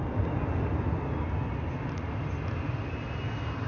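A steady low outdoor rumble with no distinct blasts, and a few faint high ticks about two seconds in.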